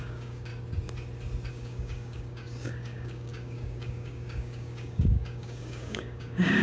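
A cat's fur and body rubbing against a phone held close, making soft scuffing and faint clicks, with a dull bump about five seconds in.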